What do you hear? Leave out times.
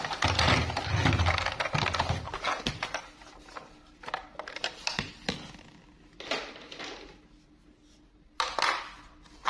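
A hard plastic toy locomotive being handled: scattered clicks, knocks and rattles as it is picked up, turned over and set down.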